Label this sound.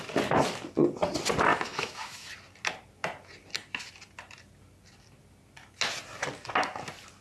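book pages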